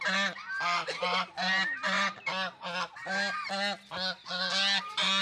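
White domestic geese honking in a loud, overlapping string of calls, two or three a second.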